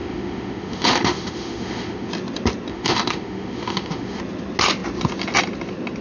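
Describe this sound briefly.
Plastic DVD cases being handled: a dozen or so sharp clicks and clacks at irregular spacing as cases are picked up, opened and set down, over a faint low hum.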